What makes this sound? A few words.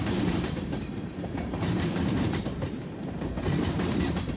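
freight train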